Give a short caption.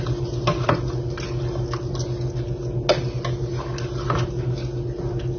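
A wooden spoon stirring thick bean chilli in a stainless steel pot.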